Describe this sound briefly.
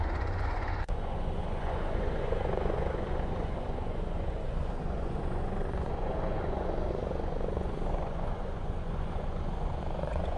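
Helicopter rotor and turbine engines running steadily and loud.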